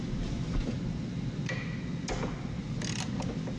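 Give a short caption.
Hand ratchet wrench on a bolt under the car, its pawl clicking.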